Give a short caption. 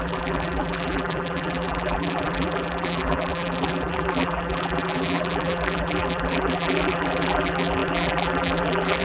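Big Thompson River rushing over rocks: a steady rush of moving water that grows slightly louder.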